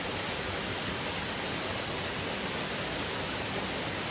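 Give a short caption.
B. Reynolds Falls, a waterfall spilling over a rock ledge, rushing steadily: an even, unchanging roar of falling water.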